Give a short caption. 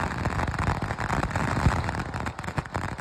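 Fireworks display: a dense, continuous crackling and popping of bursting shells and ground-fired effects.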